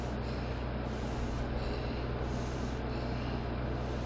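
A steady low hum under a constant hiss, unchanging throughout.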